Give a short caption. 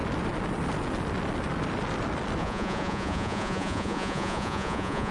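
Steady, loud rush of wind and sea noise aboard a vessel in rough water, with wind buffeting the microphone.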